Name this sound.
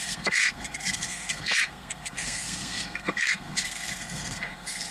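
spray can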